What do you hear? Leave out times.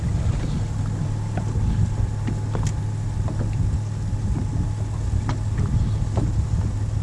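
A boat's motor humming steadily at low speed, with scattered light knocks and splashes of water against the hull.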